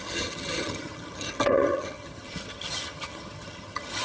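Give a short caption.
Scattered metal knocks, clunks and rubbing as a front drive shaft is worked into the side of a manual gearbox.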